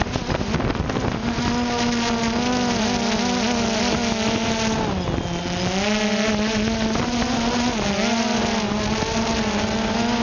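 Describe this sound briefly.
Quadcopter drone's propellers and motors buzzing steadily, the pitch wavering up and down as the motors change speed while the drone descends.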